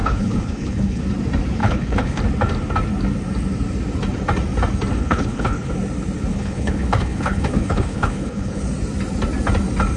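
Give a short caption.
Steam locomotive working past with a loud hiss of steam and a fast run of rhythmic beats.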